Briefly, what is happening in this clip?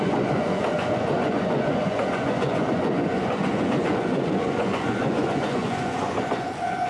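Japanese level-crossing warning bell ringing in a fast, even, repeating pattern.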